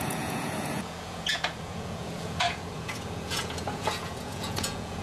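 Steady rushing noise of fire burning in a home coal boiler's firebox. About half a second in it changes to a quieter background with scattered sharp crackles and ticks at the open furnace door, as shovelfuls of coal are thrown onto burning wood.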